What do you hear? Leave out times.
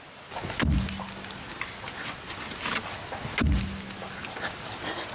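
A wooden pole rammed down into dry, hard dirt to dig a fence-post hole.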